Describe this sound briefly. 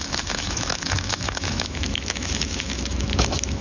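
Hot oil sizzling and spitting on a stone griddle as a skewer of garlic cloves fries in it, with frequent sharp crackles and pops.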